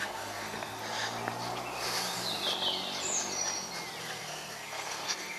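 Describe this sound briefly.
Woodland birdsong: several birds singing and chirping, with short overlapping trills and calls, over a faint low background hum.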